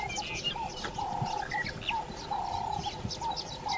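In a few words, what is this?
birds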